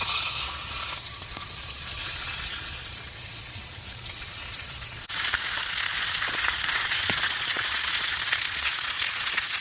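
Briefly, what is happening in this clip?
Wood campfire crackling with scattered sharp pops.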